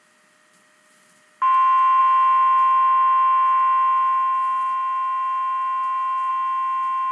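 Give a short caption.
NOAA Weather Radio alert.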